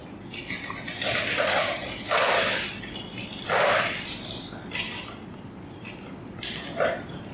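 Soft rustling and shuffling as a person shifts and settles on a stool: a run of short noisy swishes, the two loudest about 2.2 and 3.5 seconds in, with fainter ones after.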